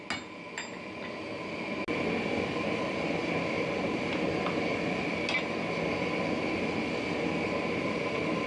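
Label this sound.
forging hammer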